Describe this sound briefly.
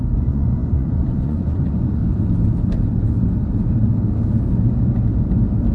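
Steady low rumble of a moving car's engine and tyre noise heard from inside the cabin, with a couple of faint clicks.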